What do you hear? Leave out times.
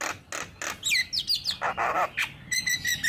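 Male Javan myna (jalak kebo) singing.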